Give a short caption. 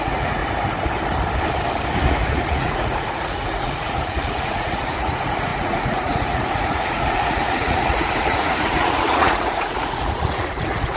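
Small sea waves breaking and washing through the shallows, with wind rumbling on the microphone.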